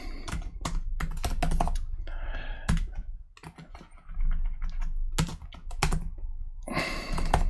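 Typing on a computer keyboard: quick runs of keystrokes with a short pause a little past halfway.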